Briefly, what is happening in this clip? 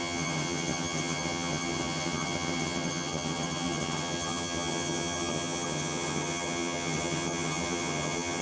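A steady machine hum with several steady high tones over a noisy wash, from a water tank driven by ultrasonic equipment with a liquid-circulation pump.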